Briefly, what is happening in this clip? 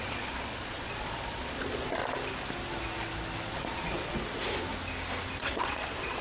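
Insects shrilling steadily at one high pitch, with a few scattered sharp knocks.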